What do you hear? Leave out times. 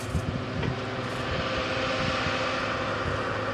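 Self-propelled grape harvester running steadily at a distance.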